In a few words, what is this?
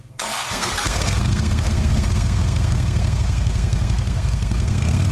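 motorcycle exhaust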